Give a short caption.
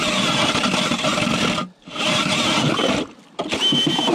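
Cordless drill turning an ice auger down through lake ice: a steady motor whine over the grinding of the cutting blades.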